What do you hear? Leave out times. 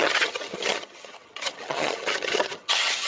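Cardboard boxes being handled and shifted on a car seat: a run of irregular rustles, scrapes and knocks.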